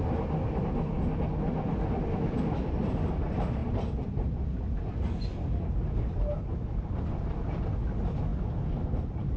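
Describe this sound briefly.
1925 W2-class tram running along its track: a steady rumble of steel wheels on the rails.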